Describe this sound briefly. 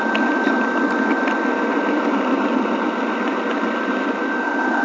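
Model train rolling along the track: a steady whirr of the small electric motor and wheels on the rails, with scattered clicks over the rail joints.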